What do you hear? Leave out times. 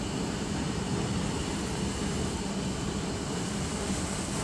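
Steady rushing hum of an underground metro station platform, with a constant low drone and no distinct events.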